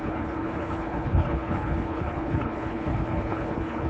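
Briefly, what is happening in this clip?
Wind buffeting the microphone on a moving e-bike, with a steady hum from the bike under it.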